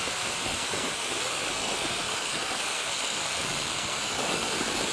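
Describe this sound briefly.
Loud, steady rush of a flooded creek's whitewater torrent pouring over a waterfall and dam, with irregular deeper surges.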